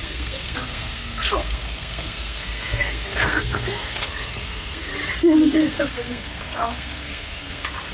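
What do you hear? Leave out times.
Food sizzling on a barbecue grill: a steady hiss, with scattered sharp clicks and clinks throughout.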